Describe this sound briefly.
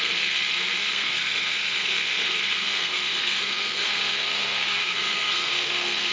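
Corded angle grinder with a cut-off wheel cutting steadily through a steel truck frame rail, a continuous high grinding whine.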